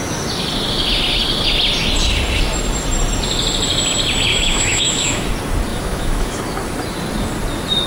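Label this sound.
songbird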